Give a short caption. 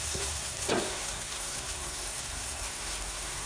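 Beaten egg frying in a nonstick pan, a faint steady sizzle. A few sharp taps of utensils on the pan.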